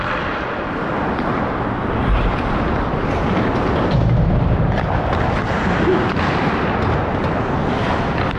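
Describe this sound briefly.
Ice hockey in play: a steady hiss of skates on the ice and rink noise.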